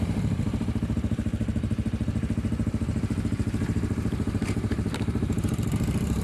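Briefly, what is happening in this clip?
Quad bike (ATV) engines running, the nearest being the one carrying the camera.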